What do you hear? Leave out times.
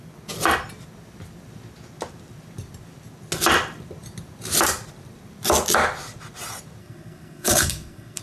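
A kitchen knife cutting through raw sweet potatoes and knocking on a wooden cutting board: about six separate cuts.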